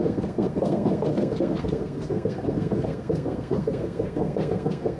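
Several people running in place while seated, their feet stamping quickly and unevenly on a carpeted floor: a steady dense patter of soft thuds.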